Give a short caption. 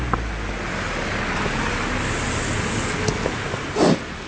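A car passing on a wet, slushy road.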